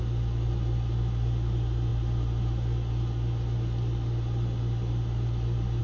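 Steady low machinery hum, even and unchanging. About five and a half seconds in comes a faint click: a crimped pin seating in a Deutsch connector.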